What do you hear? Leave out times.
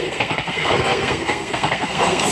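An Indian Railways electric multiple unit (EMU) local train approaching and passing close by, its wheels clattering over the rail joints.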